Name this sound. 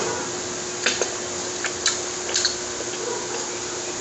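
fruit peeling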